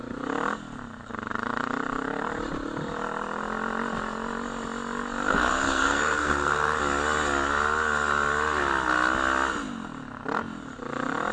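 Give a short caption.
Quad ATV engine running under throttle while being ridden over sand, its revs rising and falling.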